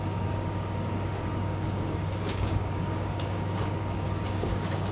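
Steady hum of a room air conditioner. A few faint clicks and rustles come through it between about two and a half and three and a half seconds in.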